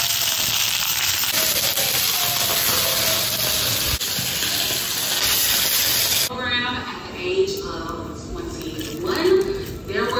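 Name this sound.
frying fish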